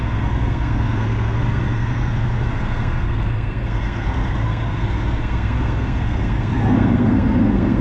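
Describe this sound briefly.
Steady road and engine noise of a vehicle driving on a highway.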